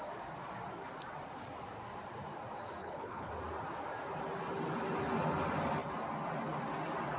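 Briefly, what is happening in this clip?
Steady high-pitched trill of crickets.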